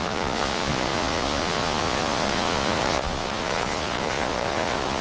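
Steady, even rushing noise on the microphone with no distinct events: wind buffeting or hiss from a wireless microphone link.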